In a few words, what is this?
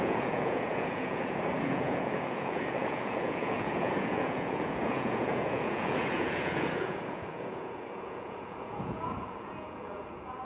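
train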